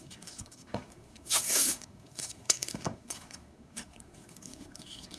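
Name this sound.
masking tape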